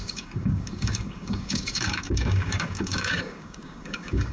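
Small metal bolts and nuts being fiddled into a light bar mounting bracket by hand: irregular light clicks and taps of metal on metal, with a slightly firmer knock near the end.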